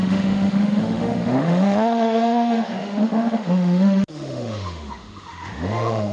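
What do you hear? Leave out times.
Rally cars at full speed on a stage, one after another, engines revving hard: the pitch climbs and drops back repeatedly as they shift gear and brake for corners.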